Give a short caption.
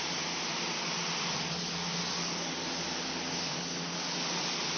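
Atom X20 HVLP spray gun hissing steadily as it lays down a pearl midcoat, the trigger held in long passes.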